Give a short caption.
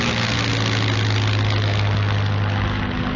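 Supermarine Spitfire's V12 piston engine passing overhead.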